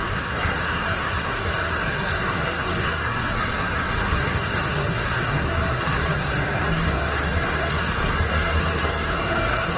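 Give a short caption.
Cessna Citation business jet's turbofan engines running, heard inside the cockpit: a steady whine and rush as the left engine spools up toward idle after light-off on a ground-power start, with the right engine already idling.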